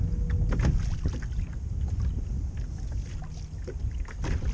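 Water lapping and slapping against a fishing kayak's hull on a choppy sea, with a low wind rumble on the microphone and scattered small splashes and knocks.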